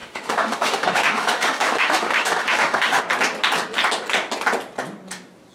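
Small audience applauding, the individual claps distinct, dying away about four and a half seconds in.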